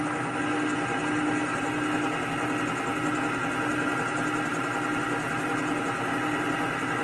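Steady machine hum with several constant tones, unchanging throughout.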